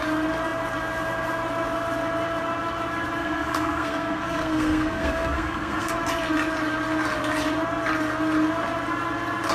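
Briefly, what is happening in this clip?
Vertical slow juicer's motor running with a steady, slightly wavering hum while carrot sticks are fed in.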